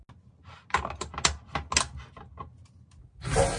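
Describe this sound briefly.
Clinks and clatter of a glass food container and its snap-lock plastic lid being handled on a kitchen counter.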